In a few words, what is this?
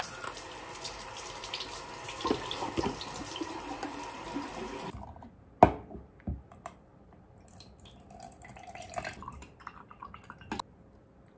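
water tap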